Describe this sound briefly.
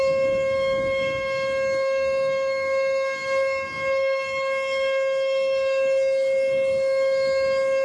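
Federal Signal Thunderbolt 1000 single-tone siren sounding a short alert.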